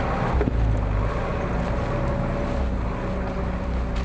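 Off-road truck's engine running steadily at low revs as it crawls slowly through the woods.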